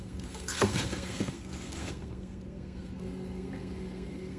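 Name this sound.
plastic bags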